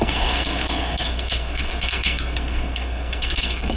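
Computer keyboard typing: about ten light, irregular keystrokes as a text caption is edited, over a low steady hum.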